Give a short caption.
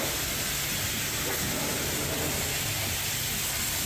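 Mark VII (WashTec) Aquaspray high-pressure wash wand spraying water onto a car's panels, a steady hiss of spray with a steady low hum underneath.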